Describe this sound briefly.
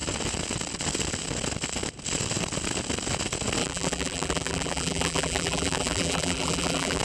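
Caterham Seven race car's four-cylinder engine running hard at racing speed, mixed with heavy wind rush on the open car's onboard camera microphone. A few brief dips in level break the steady loud noise.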